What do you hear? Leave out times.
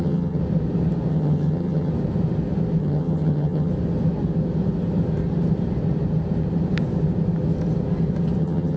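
Cabin noise of an Airbus A320-214 taxiing, heard from a window seat over the wing.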